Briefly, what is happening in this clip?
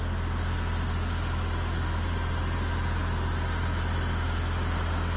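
Kubota compact tractor's diesel engine running steadily at low speed as the tractor drives slowly closer, growing slightly louder.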